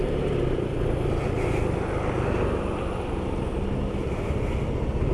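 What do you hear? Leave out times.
Steady rush of wind and road noise on the move, with a Yamaha scooter's engine running underneath.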